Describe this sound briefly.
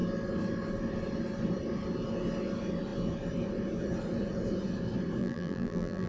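Shinko steam turbine running at about 1,000 RPM during its warm-up, a steady loud machine hum and whir with several held tones over it.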